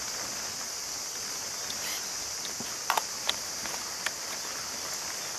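Rain falling, a steady high hiss, with a few light taps about halfway through.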